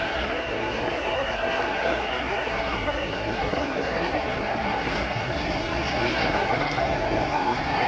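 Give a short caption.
JR East E233 series electric commuter train pulling away from the platform and accelerating past, its traction motors whining upward in pitch over the rolling rumble of the wheels.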